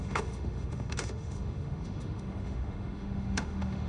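Three sharp plastic clicks as the intake tube is lifted away and a perforated plastic turbo-inlet silencer insert is pulled from the turbo inlet, over a steady low hum.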